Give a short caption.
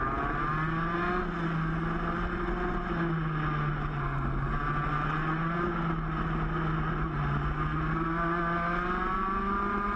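Racing kart engine at full race pace, its note climbing out of each corner and dropping away under braking, several times over.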